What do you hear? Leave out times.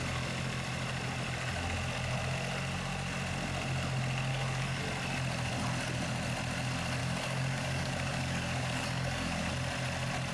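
Engine of a mini crawler excavator running steadily, with a single click.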